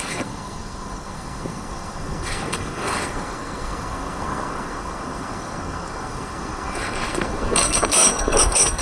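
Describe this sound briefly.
Metal tent pegs clinking and jangling against each other as a bundle is lifted out of a canvas peg bag. Before that there are only a few light clicks and rustles of the bag.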